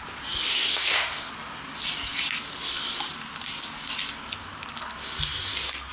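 Hands kneading and rubbing foamy lather over bare skin. The wet squishing comes in uneven strokes, about one a second, with small sharp clicks from the lather.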